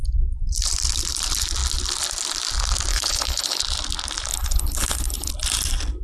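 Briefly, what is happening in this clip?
Crunchy bingsu slime, slime packed with small plastic beads, being squeezed and pressed with a crackling, popping crunch.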